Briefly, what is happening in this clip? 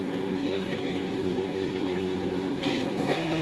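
Small farm tractor engine running: it idles steadily.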